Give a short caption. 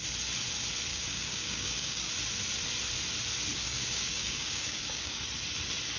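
Steady, faint hiss from a CRT television playing the silent FBI warning section of a VHS tape, with no soundtrack.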